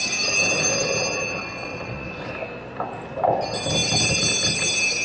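Altar bells rung at the elevation of the chalice, just after the words of consecration, marking the consecration. They ring steadily, fall away after about a second and a half, and ring again near three and a half seconds in.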